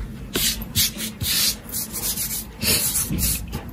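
Hands sweeping and rubbing across a floury silicone baking mat: several short, dry brushing strokes in quick succession.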